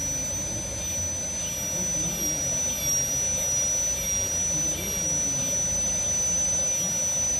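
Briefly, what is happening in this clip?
High-speed air-turbine dental handpiece with a diamond bur, whining steadily at a high pitch as it cuts a model abutment tooth.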